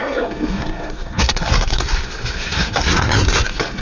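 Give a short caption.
Car crash.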